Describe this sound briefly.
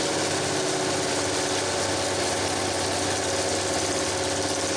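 Homemade drill-driven belt grinder running steadily.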